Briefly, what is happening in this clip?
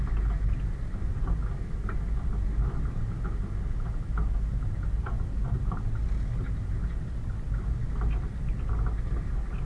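Land Rover 90 driving slowly over a wet, rocky off-road track, heard from a camera mounted on its rear: a steady low rumble of engine and drivetrain, with frequent small irregular clicks and knocks as the vehicle jolts over stones and through puddles.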